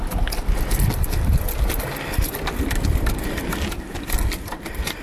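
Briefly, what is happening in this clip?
Irregular clicks, taps and light metallic rattles as a freshly landed small amberjack and its metal jig, hooks and line are handled on the rocks, over a low rumble of wind and movement on the body-worn camera's microphone.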